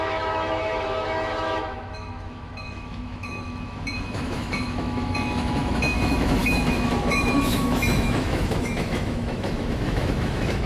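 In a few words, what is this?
freight train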